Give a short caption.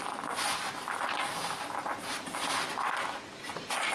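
Hands tossing and rubbing raisins in flour in a metal bowl: irregular rustling and scraping of the floured fruit against the bowl's sides.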